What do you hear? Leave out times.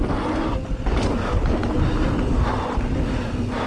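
Mountain bike rolling down a dirt trail.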